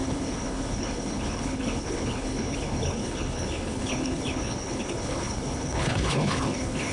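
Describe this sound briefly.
Honey bees buzzing in a steady hum around an opened hive.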